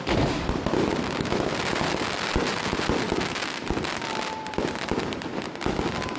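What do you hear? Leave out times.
Fireworks display: a dense, rapid string of bangs and pops from low-bursting shells and sparkling effects.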